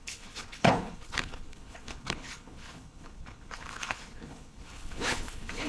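Cloth and kitchen things being handled in a hurry while food is packed: a run of short rustles and clicks, with one sharp knock about half a second in and denser rustling near the end.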